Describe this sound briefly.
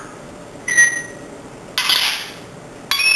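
Pet parrot calling in its cage.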